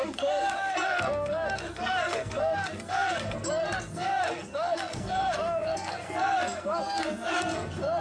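Crowd of mikoshi carriers chanting a rhythmic call in unison, about two calls a second, as they bear the portable shrine, with hand claps keeping time.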